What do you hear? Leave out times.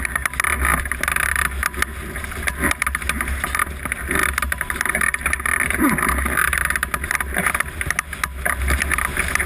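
Airflow rushing over a camera mounted on a hang glider in flight: steady wind noise with a low buffeting rumble.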